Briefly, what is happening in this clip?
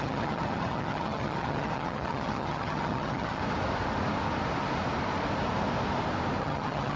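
Steady wash of distant road traffic from a multi-lane road below, swelling slightly now and then as vehicles pass.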